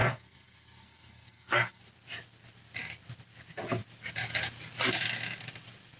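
Pallet-wood trim pieces being knocked and slid into place on the top edge of a wooden planter box: two sharp wooden knocks about a second and a half apart, then lighter taps and a short scrape of wood on wood near the end.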